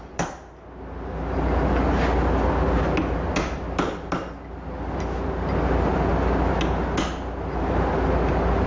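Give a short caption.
Hammer blows on the steel parts of a bush hog driveline U-joint.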